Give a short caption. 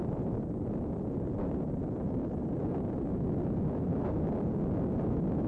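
Loud, steady wind buffeting on the microphone of a camera moving up the road, with a few faint knocks.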